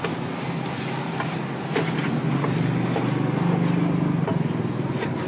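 Metal spatula scraping and clicking against a large flat wok as noodles are stir-fried, a few sharp clicks scattered through. Under it runs a steady engine hum that swells about three seconds in and eases off again, as of a passing vehicle.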